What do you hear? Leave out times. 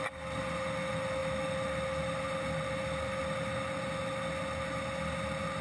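RC jet turbine engine idling with a steady whine made of many tones.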